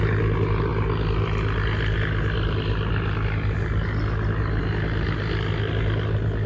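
Large engine running steadily with a low, even drone.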